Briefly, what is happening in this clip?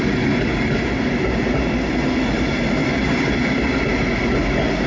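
Double-deck regional passenger train rolling past close by, a steady sound of wheels on rail with a few clicks from the wheels over the track.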